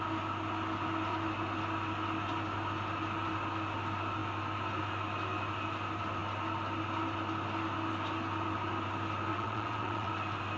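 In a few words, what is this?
meat grinder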